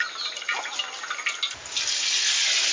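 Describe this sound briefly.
Climbing perch (Anabas testudineus) deep-frying in hot oil in a wok.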